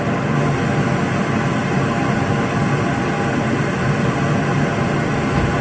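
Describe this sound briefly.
Steady low hiss with a faint hum underneath, unchanging and without any distinct clicks or knocks.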